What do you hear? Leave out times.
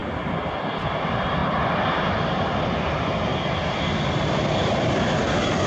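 Airbus A400M Atlas's four TP400-D6 turboprop engines, with eight-bladed propellers, running at approach power as the aircraft flies low overhead with gear down.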